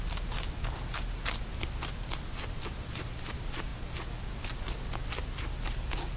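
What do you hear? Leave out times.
Guinea pig chewing a leafy green close up.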